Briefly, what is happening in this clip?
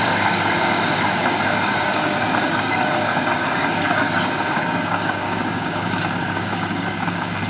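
Heavy diesel machinery running: a Shantui crawler bulldozer's engine holds a steady low drone while it pushes soil.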